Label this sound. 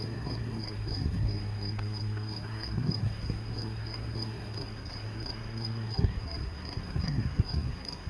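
cricket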